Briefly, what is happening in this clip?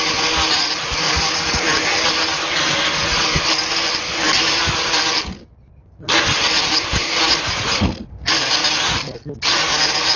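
DeWalt angle grinder with a sanding disc running against an ipe wood axe handle: a steady motor whine under a loud, rasping sanding noise. The sound breaks off abruptly for a moment several times.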